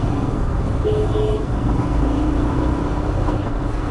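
Motorcycle engine running and road noise in city traffic, heard from the rider's seat. The engine note rises slightly in the middle. Two short high beeps come about a second in.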